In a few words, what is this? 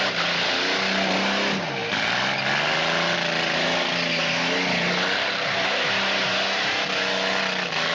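car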